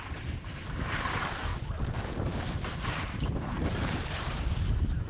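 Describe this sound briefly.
Wind buffeting the microphone while skiing downhill.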